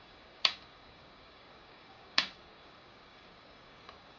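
Four sharp clicks of fingers pressing the buttons and switches on a laboratory hot air oven's control panel: three about half a second apart, then one more about two seconds later.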